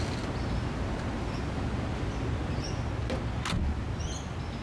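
Bird ambience in a walk-through aviary: a few short, high chirps over steady low background noise. Two sharp knocks half a second apart come about three seconds in, and they are the loudest sounds.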